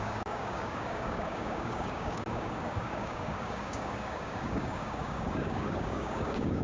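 Street noise of a black stretch SUV limousine driving past, with wind rumbling on the microphone. The sound swells near the end as the vehicle comes closer.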